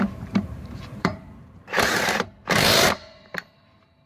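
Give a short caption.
Avid Power 20V MAX cordless impact wrench spinning and hammering lug nuts on a car's steel wheel.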